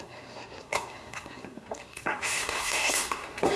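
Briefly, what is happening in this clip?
A person eating close to the microphone: biting and chewing mouthfuls of stewed fatty pork belly, sauerkraut and rice, with many short clicks of wooden chopsticks against a steel bowl.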